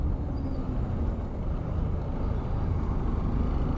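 Steady low rumble of road traffic and a motorcycle engine, with no single event standing out.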